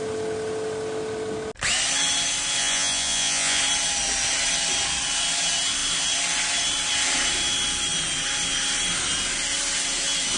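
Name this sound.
drill brush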